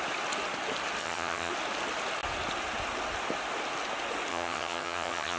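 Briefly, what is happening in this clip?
Steady rush of a flowing river.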